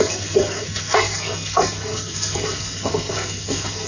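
Wooden spoon stirring onions, mushrooms and peppers frying in an electric frying pan: a steady sizzle with repeated scrapes and knocks of the spoon against the pan, the sharpest about a half, one and one and a half seconds in.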